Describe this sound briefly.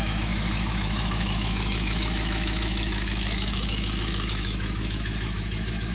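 Whipple-supercharged, cammed Jeep Grand Cherokee Trackhawk's 6.2-litre Hemi V8 idling loudly at close range.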